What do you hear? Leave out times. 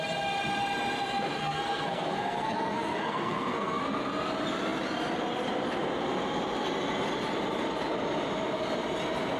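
New York City subway train pulling out and accelerating.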